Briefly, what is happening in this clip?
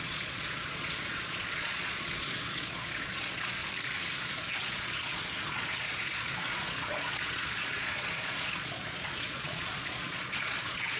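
A bathtub faucet runs steadily onto a small dog being rinsed in the tub.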